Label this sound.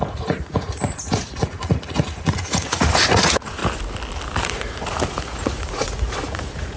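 footsteps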